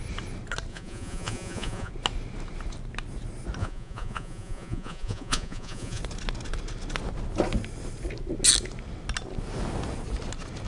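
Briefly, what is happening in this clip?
Small metallic clicks and taps of new brake pads being seated in a motorcycle's front brake caliper and the caliper being fitted back over the disc.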